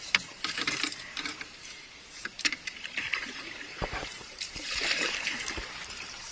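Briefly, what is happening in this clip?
Water splashing and trickling around a canoe, with scattered knocks and clicks of gear against the hull.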